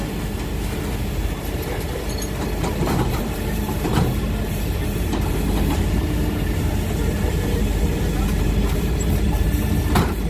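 Faun Rotopress rear-loading garbage truck running steadily, its bin lifter raising and tipping wheelie bins into the hopper. Several knocks of plastic bins, the sharpest about ten seconds in.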